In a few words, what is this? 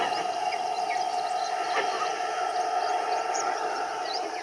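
birds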